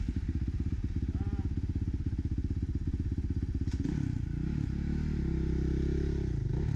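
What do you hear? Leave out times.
2018 Honda CRF450R's single-cylinder four-stroke engine idling with a fast, even firing beat.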